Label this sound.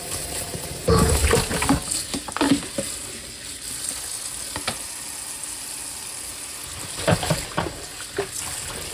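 frying chicken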